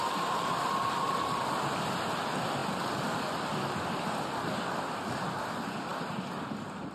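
Audience applause, dense and steady, easing slightly toward the end.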